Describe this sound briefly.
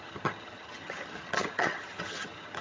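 A sheet of cardstock being handled and moved over a stamping platform: scattered light rustles, scrapes and taps of paper against the board.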